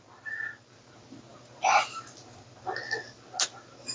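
A charging-cable plug clicking into a phone's charging port once, near the end, after a few faint handling rustles.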